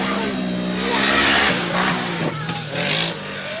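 A Polaris RZR side-by-side's engine running at high revs as it drives across the sand: a steady drone that drops in pitch about two and a half seconds in, with bursts of rushing hiss around the middle.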